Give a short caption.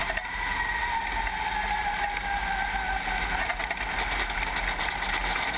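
Dirt late model race car's V8 engine heard from inside the cockpit, over heavy wind and chassis noise.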